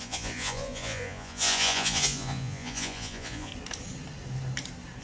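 Irregular clicks and crinkles of a plastic flour packet and the plastic jaws of a handheld mini heat sealer as it is clamped and pressed along the packet's edge, with a denser run of crackling about two seconds in.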